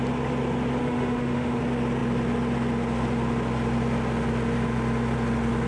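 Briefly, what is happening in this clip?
Log truck's engine running with a steady hum.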